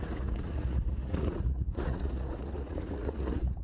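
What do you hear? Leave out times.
Mountain bike descending a rough dirt trail at speed: tyres rumbling over the ground and the bike rattling and knocking over bumps.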